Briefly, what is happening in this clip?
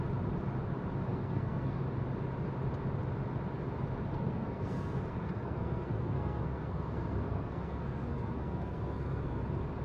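Interior noise of a car being driven: a steady low rumble of engine and road noise heard from inside the cabin.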